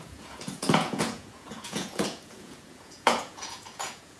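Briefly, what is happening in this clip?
Small nail-supply containers and tools being handled while glitter is tidied away: a handful of light clicks and taps.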